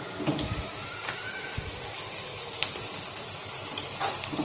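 Sliced onions frying in oil in a wok: a faint steady sizzle with scattered crackles, while a silicone spatula stirs them.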